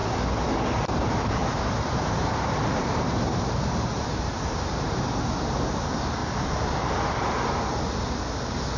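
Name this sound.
light aircraft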